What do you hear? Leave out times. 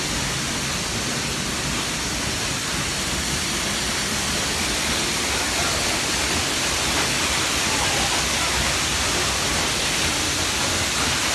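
A tall waterfall crashing down into its pool, heard as a steady, even rush of falling water.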